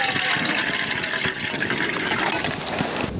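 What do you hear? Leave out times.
Water poured from a soft plastic water bag into an aluminium camping pot: a steady splashing trickle.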